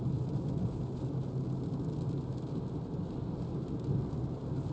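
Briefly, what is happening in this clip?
Steady low road-and-rain noise inside a moving Renault Zoe: tyres rumbling on wet tarmac and rain on the car body, without a break.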